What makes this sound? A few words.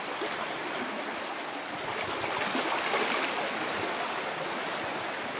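sea water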